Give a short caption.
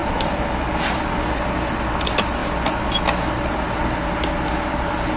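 Scattered light clicks of a computer mouse, a dozen or so at uneven intervals.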